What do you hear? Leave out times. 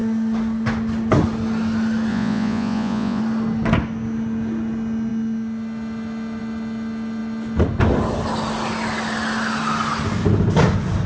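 Airbus A330 main landing gear moving under hydraulic power in a gear retraction test: a steady mechanical hum throughout, with several sharp metallic clunks.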